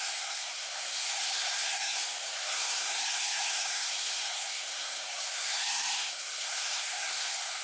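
EMAX BabyHawk brushless micro quadcopter's motors and propellers whining in flight, the pitch wavering up and down with the throttle. There is a brief louder, higher surge about five and a half seconds in.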